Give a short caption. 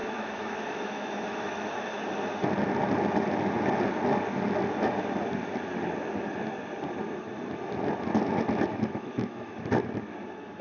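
Car driving, heard from inside the cabin: steady road and engine noise.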